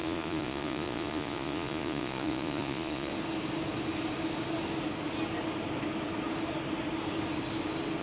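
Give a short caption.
Komatsu hydraulic excavator's diesel engine running steadily at close range.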